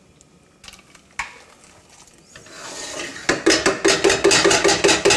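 Kitchen utensil work: a few faint clicks, then from about three and a half seconds in a fast, even run of sharp knocks and scrapes, about five a second.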